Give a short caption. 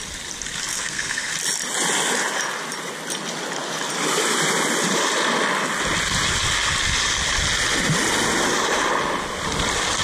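Small sea waves washing and slapping against the wooden posts of a groyne, swelling and easing in surges.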